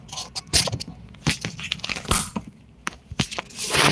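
Handling noise from a phone being moved and set in place: an irregular run of knocks, scrapes and rustles against the microphone, with the sharpest knock a little over two seconds in.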